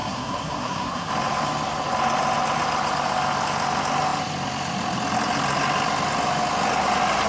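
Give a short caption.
2001 John Deere 7210 tractor's 6.8 L six-cylinder diesel running steadily as the tractor drives across gravel and turns.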